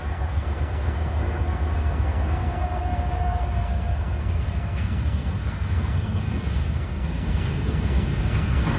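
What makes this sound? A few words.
freight train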